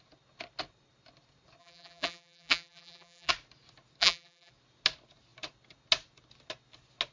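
Plastic clips of a Fujitsu Lifebook U758's screen bezel snapping into place as the bezel is pressed down around the edge of the lid: about a dozen sharp clicks, irregularly spaced.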